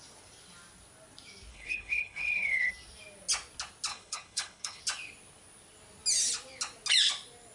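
Macaws calling: a short warbling whistle, then a quick run of about seven sharp clicks, then two harsh squawks, the second one, near the end, the loudest.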